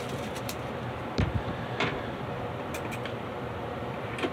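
Light clicks and taps of small plastic HO-scale model train cars being handled on a tabletop, a handful of short ticks with the two loudest about a second and a half and two seconds in.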